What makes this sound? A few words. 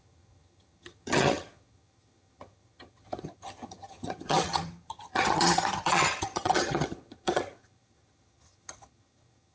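tin box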